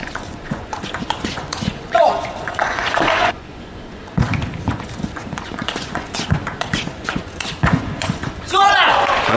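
Table tennis ball struck back and forth in a rally: a run of sharp clicks off the bats and table, the loudest knock about four and a half seconds in.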